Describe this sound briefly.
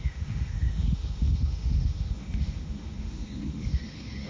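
Small birds chirping and trilling in the background.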